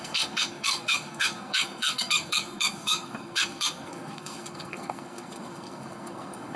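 A quick series of about a dozen short, high squeaky animal calls, three or four a second, that stops about three and a half seconds in. A faint steady hum stays underneath.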